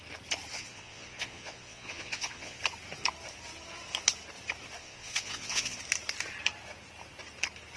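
Lettuce leaves and crisp crepe crackling and tearing as they are handled by hand, in many small irregular clicks, along with mouth smacks from chewing.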